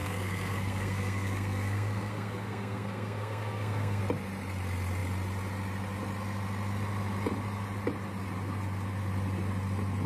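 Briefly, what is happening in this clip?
Old crawler bulldozer's diesel engine running steadily under load as it pushes and levels wet earth with its blade.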